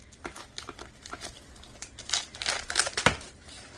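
Scissors cutting into a plastic bag, the plastic crinkling in a string of irregular crackles and snips that grow busier and louder about halfway through.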